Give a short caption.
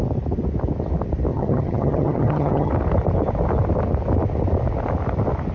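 Wind noise on the microphone, rising and falling.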